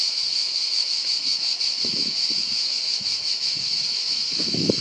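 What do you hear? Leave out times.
A chorus of cicadas buzzing steadily and loudly, a high, even, finely pulsing drone.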